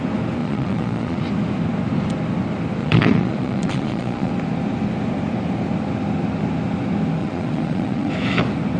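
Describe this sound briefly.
Sharp knocks of a metal small-engine electric starter motor being handled, three in all.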